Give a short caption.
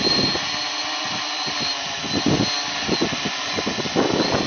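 Heavy X8 coaxial multirotor's electric motors and propellers humming as it hovers, holding its position in loiter mode, the pitch wavering slowly as the motors correct against the wind.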